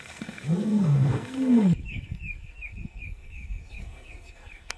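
A lion gives two loud roaring calls, each rising and then falling in pitch. The sound then cuts off abruptly to a quieter scene with a low rumble, a bird chirping fast on one repeated note, and a single sharp click near the end.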